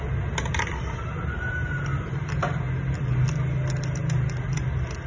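A clear straw stirring iced coffee in a glass, clinking lightly against the glass and the ice cubes, with a run of quick clinks in the second half. A steady low hum runs underneath.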